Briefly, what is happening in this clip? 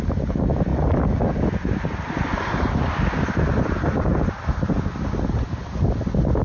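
Wind buffeting the microphone.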